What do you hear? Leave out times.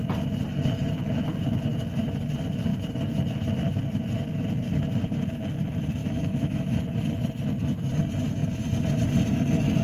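Gas blowtorch burning steadily with a low, even roar, its flame played on the side of an aluminium drink can.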